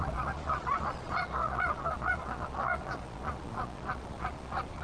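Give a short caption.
Canada geese honking over and over in dense, overlapping calls.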